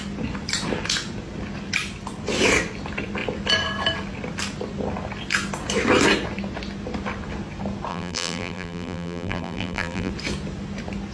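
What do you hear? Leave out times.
Close-up eating sounds of someone chewing whole hard-boiled eggs: irregular wet chewing and mouth smacks.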